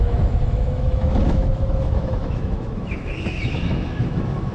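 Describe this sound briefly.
Electric go-kart driven at speed: the motor's whine rises and falls in pitch as it accelerates and brakes, over a steady rumble of the tyres on the smooth concrete floor. Several short, high tyre squeals come through the corners.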